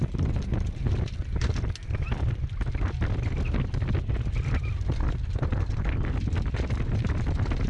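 Heavy wind rushing over the microphone of a camera on a harness-racing sulky moving at speed, with irregular clatter from the horse's hooves and the sulky on the dirt track.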